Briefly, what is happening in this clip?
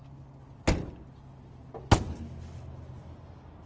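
Aluminium drop windows and hinged doors on a Bloomer horse trailer being swung open and shut, giving three sharp metal bangs with a short ring.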